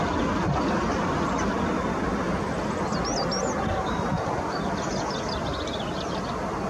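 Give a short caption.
Outdoor background.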